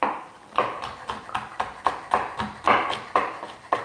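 Chef's knife slicing bell pepper into strips on a wooden cutting board: a quick, even run of knife taps on the board, about four a second, starting just after the beginning.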